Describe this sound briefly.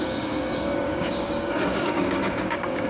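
An angle grinder's spinning cleaning wheel brushing slag and spatter off a flux-core weld on thin steel tubing, an even hiss over a low motor hum.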